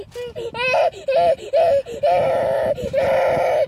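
Goat bleating in a car: a run of short bleats, then two long, harsh bleats in the second half.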